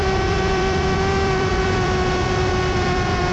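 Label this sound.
RC plane motor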